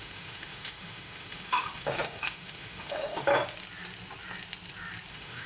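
Chicken, potato and onion samosa filling sizzling steadily in oil in a non-stick pan, with a few knocks and scrapes of a steel spoon in the pan around the middle.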